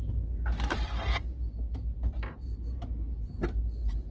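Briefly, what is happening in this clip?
Kitchen items being handled in a small van kitchen: scattered clicks, knocks and clatter.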